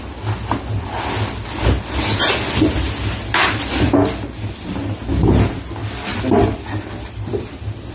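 Plastic wrap rustling and a cardboard carton knocking and scraping as a flat-screen TV is lifted out of its box, with several sharp thumps, the loudest about five and a half and six and a half seconds in.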